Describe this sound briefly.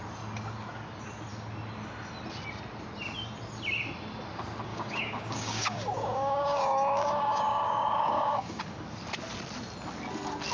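Chickens clucking.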